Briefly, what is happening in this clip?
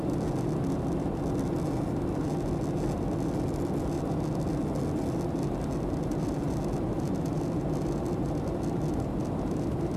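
Steady low drone of a running engine, its pitch and loudness unchanging throughout.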